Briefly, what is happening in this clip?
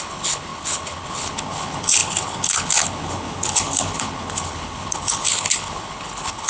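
Small handwork on a workbench.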